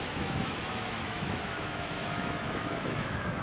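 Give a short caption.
Airflow rushing over the onboard camera of a Bixler 3 RC plane on its landing approach, with the electric motor's whine slowly falling in pitch.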